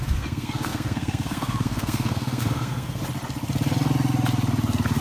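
Small motorcycle engine running with a rapid, even put-put, growing louder about three and a half seconds in.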